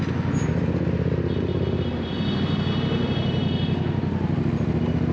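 Yamaha MT-07's parallel-twin engine running at low speed in city traffic, easing off briefly about two seconds in.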